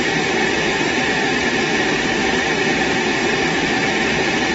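Steady, even background hiss and hum with no distinct events.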